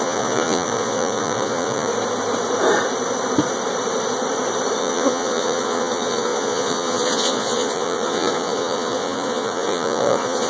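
A freshly hived swarm of honey bees buzzing steadily and faintly as they fly around the hive entrance, with a single light knock about three and a half seconds in.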